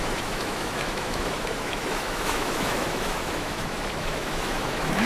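Sea water rushing and breaking in a steady roar, with wind on the microphone.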